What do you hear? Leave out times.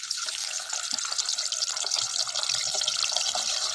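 Hot oil in a kadai sizzling loudly as turmeric-marinated small fish fry.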